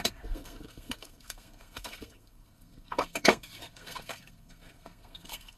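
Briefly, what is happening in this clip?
Old glass bottles clinking and knocking against each other and the dig in wet privy muck, with dripping water.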